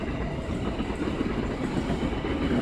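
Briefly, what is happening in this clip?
KA Ranggajati passenger train's coaches rolling past close by: steady, loud noise of steel wheels running on the rails.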